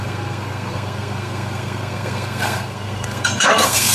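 Kitchen prep handling over a low steady hum: a few sharp clicks and a knock near three and a half seconds in as a chef's knife is set down on a wooden cutting board beside a steel bowl, then a plastic bag crinkling as it is picked up and handled.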